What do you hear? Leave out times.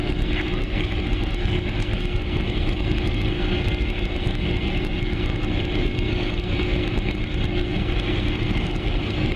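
Steady jet engine and cabin noise inside a Boeing 767-300ER as it taxis, with a constant low hum and a steady drone underneath.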